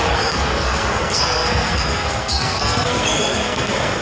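Basketballs being dribbled on a hardwood gym floor, an irregular patter of bounces from several balls, with a few short high squeaks.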